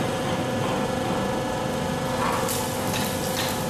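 UD light-keel roll forming machine running, its motor and hydraulic pump giving a steady hum with a constant tone. From a little before three seconds in, a few short hissing bursts come over the hum.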